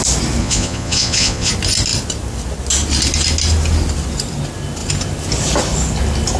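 Small metal clicks and light clinks from a homemade steel pulley puller and its threaded rod being handled over a stepper motor, with a sharper clunk right at the start.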